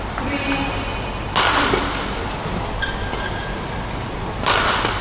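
Badminton rackets striking the shuttlecock in a rally: two sharp hits about three seconds apart, with brief shoe squeaks on the court floor between them.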